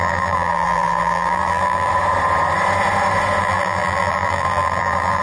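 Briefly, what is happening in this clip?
Blade 350 quadcopter's electric motors and propellers whining steadily in flight, heard from the onboard camera, the pitch wavering slightly as the craft manoeuvres.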